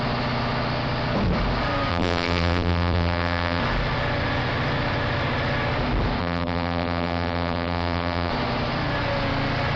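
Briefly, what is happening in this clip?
Caterpillar 5130B hydraulic mining shovel's diesel engine running loud and steady under load, its pitch and level shifting as the boom and bucket move and the upper structure swings. A thin whine sits above the engine.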